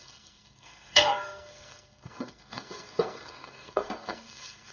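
A stainless steel broiler part clanks once about a second in, with a short metallic ring. Plastic packing bags then rustle and crinkle as parts are handled in the box.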